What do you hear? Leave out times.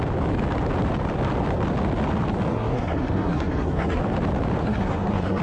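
Car driving at steady speed: constant low wind rumble buffeting the action camera's microphone, mixed with road and engine noise, unchanging throughout.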